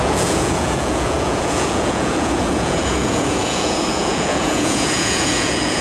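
MTR M-Train electric multiple unit running through an underground station platform without stopping: a steady, loud rumble of wheels and motors behind the platform screen doors. From about halfway, several high, thin steady tones join in as the last cars pass.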